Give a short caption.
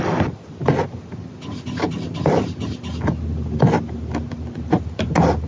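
An embroidery needle repeatedly punching through taut cotton-linen fabric, with stranded cotton floss drawn through after it.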